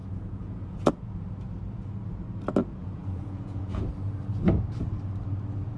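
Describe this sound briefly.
Sharp knocks and clunks of a differential carrier with a broken Lokka locker being handled and turned over on the bench, about five in all.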